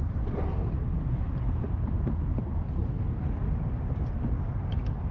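Steady low outdoor rumble, with a few faint clicks and knocks as a Tefal air fryer's plastic body and lid are handled.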